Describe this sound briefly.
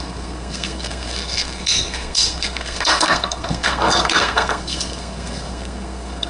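Anderson power connectors handled in gloved hands.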